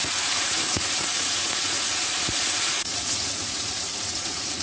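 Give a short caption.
Chopped tomato and onions sizzling in hot oil in a nonstick frying pan, stirred with a spatula that knocks against the pan a few times.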